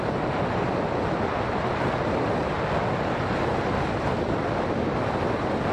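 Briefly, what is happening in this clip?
Loud, steady rush of air over the microphone of a camera mounted on a Phoenix 1600 RC glider in flight. No motor note is heard.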